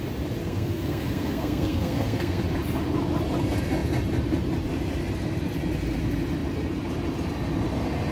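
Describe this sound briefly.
Norfolk Southern freight cars, covered hoppers and centerbeam flatcars, rolling past at close range: a steady, loud rumble of steel wheels on the rails.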